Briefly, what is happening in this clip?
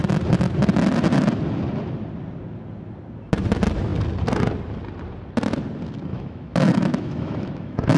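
Aerial firework shells bursting in a display.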